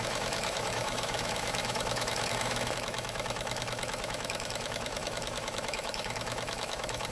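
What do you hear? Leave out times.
Bowman 234 live-steam tinplate locomotive running light on blocks, its driving wheels spinning freely, with a fast, even mechanical beat of steam exhaust and motion. The engine is well worn but runs steadily.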